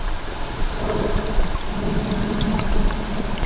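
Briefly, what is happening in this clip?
Water heard underwater: muffled sloshing and gurgling.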